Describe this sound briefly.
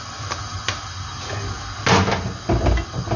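Plastic spatula clicking and knocking against a small non-stick frying pan while loosening a crepe.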